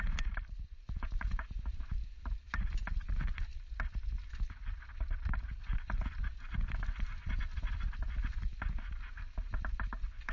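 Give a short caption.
Full-suspension mountain bike rattling and clattering over a leaf-covered trail at speed, with many quick knocks and clicks from the bike and tyres over the ground. Wind buffets the microphone in a steady low rumble underneath.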